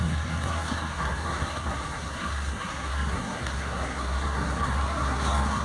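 Steady low hum under an even hiss of background noise, with one faint click about three and a half seconds in.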